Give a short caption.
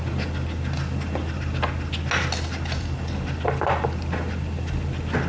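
A Chihuahua nosing the plastic lids and cones of a Trixie Dog Activity Flip Board treat puzzle: scattered light plastic clicks and rattles.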